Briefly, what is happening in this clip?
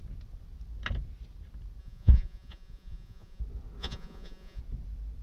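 Hands working on a small electric water pump's clamp bolt during reassembly: scattered light clicks and taps.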